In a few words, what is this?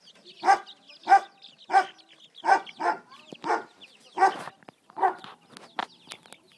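dog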